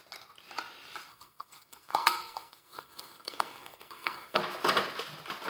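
Headphone packaging being handled: light rustling with scattered taps and clicks, a sharper click about one and a half seconds in, and more rustling near the end.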